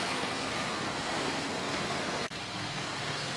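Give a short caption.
Steady rush of a rocky stream's rapids, white water pouring over small cascades, with two brief dips in the sound.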